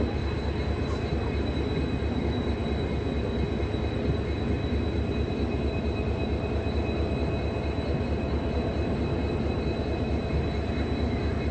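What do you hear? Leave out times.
Passenger train coaches rolling past close by.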